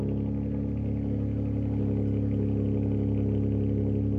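Porsche Panamera 4S's 2.9-litre twin-turbo V6 with sport exhaust idling steadily at an even pitch just after a cold start.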